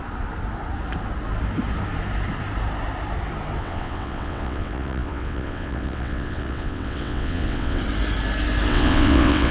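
Steady low rumble of nearby road traffic, with a car approaching and passing close, loudest about eight and a half seconds in.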